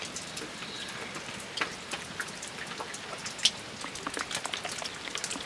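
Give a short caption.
Scattered light ticks and clicks over a faint hiss.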